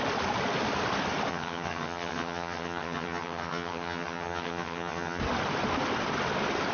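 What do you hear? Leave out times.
Small mountain creek running over rocks and little cascades: a steady rush of water.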